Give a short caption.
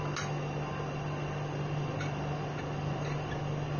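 Wooden rolling pin knocking against a marble rolling board as the stuffed paratha is rolled out, a few sharp clicks.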